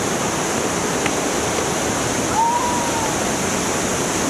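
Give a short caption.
Steady rushing of a mountain stream and waterfall.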